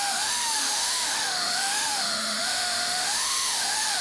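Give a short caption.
FPV racing quadcopter's electric motors and propellers whining, heard through its onboard camera, the pitch rising and falling constantly with the throttle.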